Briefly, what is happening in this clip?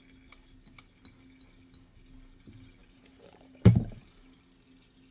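Glassware clinking as a glass titration flask is handled under the burette.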